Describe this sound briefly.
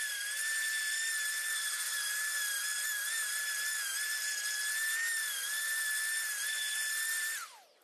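Electric random orbital sander running with a steady high whine while doing the final 240-grit sand on a white mahogany fence post.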